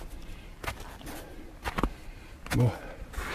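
Hiker's footsteps on the old snow of a névé, a steady series of steps about one every three-quarters of a second.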